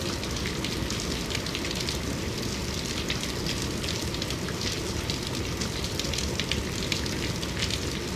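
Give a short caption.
Steady medium-to-heavy rainfall: a dense, even hiss of falling rain with many small, sharp drop ticks.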